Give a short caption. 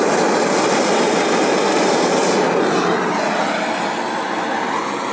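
Gas blowtorch flame burning steadily while it heats a copper pipe and brass fitting joint for soft soldering.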